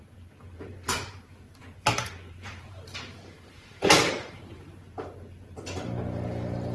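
A few knocks and clicks of handling, the loudest about four seconds in. Then a small aquarium-style air pump switches on about six seconds in and runs with a steady buzz, pushing air through the air stone.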